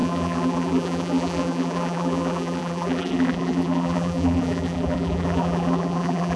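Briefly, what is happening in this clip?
Dirt late model's V8 racing engine, heard from inside the cockpit under race load.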